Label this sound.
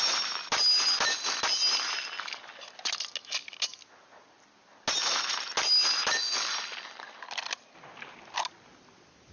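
handgun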